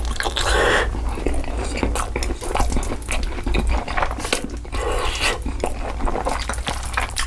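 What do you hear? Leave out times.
A person eating noodles: wet chewing and mouth sounds, broken by a few longer slurps.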